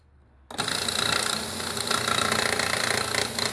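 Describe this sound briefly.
Schieferdino PLUS slate-cutting machine running, its cutting mandrel nibbling a cut-out from a slate plate with a fast, continuous chatter.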